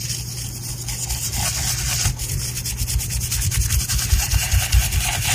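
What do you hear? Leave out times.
Small brush scrubbing blue mica powder into the bubble-textured surface of a cured resin coaster, with quick rubbing strokes in spells broken by two short pauses.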